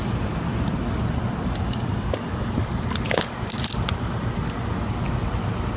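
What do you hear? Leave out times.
Keys jangling in several short bursts, over a faint steady background hiss.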